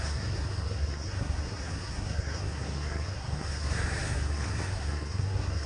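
A tour boat under way: a steady low engine drone under the rush of water and wind.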